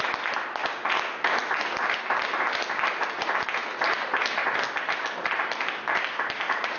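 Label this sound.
audience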